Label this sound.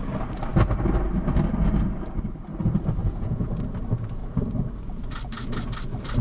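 thunder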